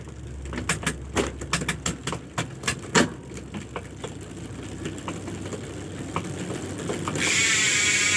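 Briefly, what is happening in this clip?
Tanke TH240 rear hub's six-pawl freehub ratcheting as the wheel freewheels, the pawls clicking over the ratchet ring. Short stretches of fast, steady buzzing alternate with slower separate clicks.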